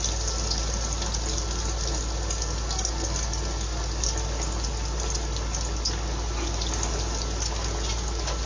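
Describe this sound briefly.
Breaded patties deep-frying in a wok of hot oil: steady sizzling with frequent sharp crackles and pops.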